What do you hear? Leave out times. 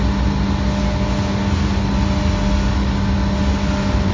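Steady machine hum with a low rumble and an even hiss, holding one level throughout.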